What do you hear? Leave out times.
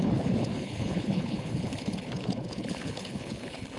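Mountain bike rolling over a rough, rocky dirt singletrack: a steady rumble of tyres and rattling bike parts, full of small knocks and clicks.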